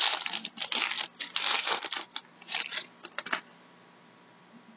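Foil wrapper of a Panini Dominion hockey card pack crinkling and tearing as it is opened: a quick, irregular run of crackles that stops about three and a half seconds in.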